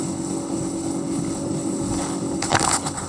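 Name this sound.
knock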